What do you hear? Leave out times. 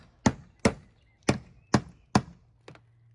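Hand work on a camper's aluminium window frame.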